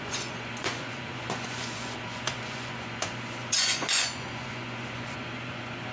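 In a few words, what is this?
tongs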